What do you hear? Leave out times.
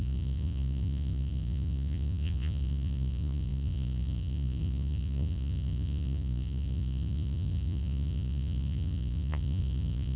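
A steady low hum with a faint high-pitched whine above it, unchanging throughout, with a few faint clicks scattered through it.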